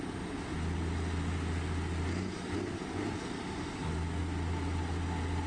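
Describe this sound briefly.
Heavy diesel engine of earthmoving machinery running at a steady low pitch, dropping out briefly a few times.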